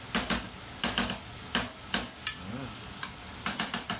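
A cooking utensil stirring chopped pork in a frying pan, knocking and scraping against the pan about a dozen times at an irregular pace over a low sizzle of the meat frying.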